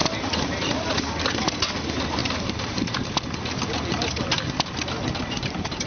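Stover hit-and-miss gas engine running slowly, with many sharp clicks, powering a belt-driven water pump; water splashes into a tub.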